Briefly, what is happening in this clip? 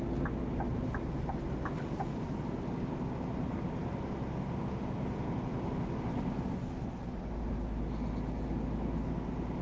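Scania R440 truck's 13-litre diesel engine running steadily at low road speed, heard from inside the cab.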